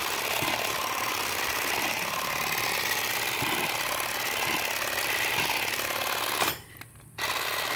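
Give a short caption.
Earthwise 3.6-volt cordless grass shear running, its motor-driven reciprocating blade clipping grass.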